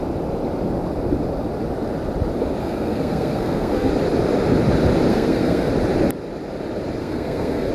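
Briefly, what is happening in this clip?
Sea surf washing over a shallow rocky shore, with wind buffeting the microphone.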